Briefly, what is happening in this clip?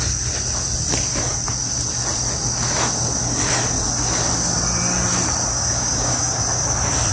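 Steady chorus of insects, a continuous high trill, with scattered soft rustles and clicks over it.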